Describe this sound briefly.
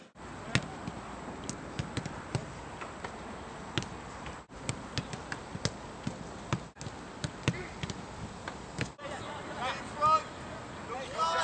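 Soccer balls being kicked and caught: short sharp thuds scattered over a steady outdoor hiss, broken by several brief silent gaps.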